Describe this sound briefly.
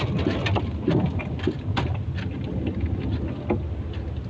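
Small boat riding at rest on the sea: a steady low wash of water and wind against the hull, with scattered light knocks and clicks from the boat and fishing gear.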